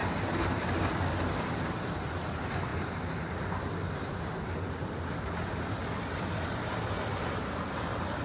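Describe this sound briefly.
Three-cylinder Mahindra diesel engine of a self-propelled lift mixer machine running steadily.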